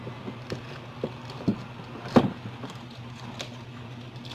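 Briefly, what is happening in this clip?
Irregular knocks, thumps and rustling of people scuffling at close quarters.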